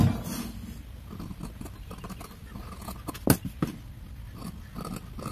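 Scissors cutting a paper sewing pattern along the neckline, a few sharp snips of the blades, the loudest about three and a half seconds in, with light rustling of the paper.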